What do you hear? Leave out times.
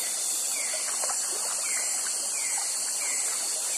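Night insect chorus.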